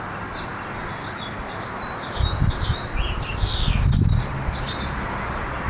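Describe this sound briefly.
Small birds chirping and twittering over outdoor background noise.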